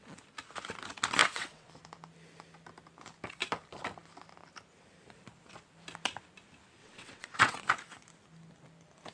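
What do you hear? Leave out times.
Plastic DVD case being handled and opened: irregular crinkling, clicking and rustling of plastic and paper as the disc and a paper insert are handled.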